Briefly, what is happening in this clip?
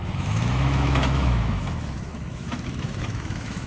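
A 1987 Toyota pickup's stock 22RE four-cylinder engine pulling at low speed while rock crawling.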